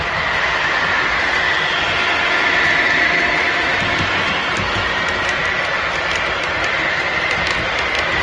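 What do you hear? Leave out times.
Model trains running on a model railway layout: a steady rattle of wheels on track with a faint motor whine.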